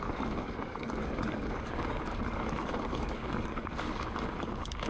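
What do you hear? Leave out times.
Mountain bike rolling fast down a loose gravel trail: a steady crunch and rumble from the tyres, with frequent small knocks and rattles from stones and the bike's parts.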